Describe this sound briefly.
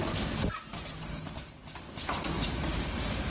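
Automatic elastic-band ultrasonic welding and cutting machine running through its repeating cycle.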